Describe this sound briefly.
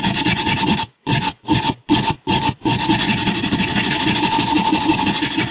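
Sharpening stone on a guided scissors-sharpening system rubbing back and forth along a scissor blade in quick repeated strokes, with a faint steady ring.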